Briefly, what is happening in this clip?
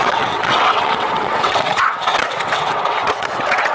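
Skateboard wheels rolling loudly on concrete, broken by many sharp clacks of the board popping, striking ledges and landing.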